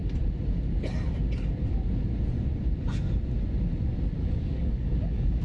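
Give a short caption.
Steady cabin noise inside an Airbus A320-family airliner in flight: an even rumble of the engines and rushing air.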